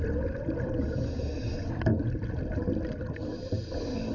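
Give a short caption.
Scuba diver breathing underwater through a regulator.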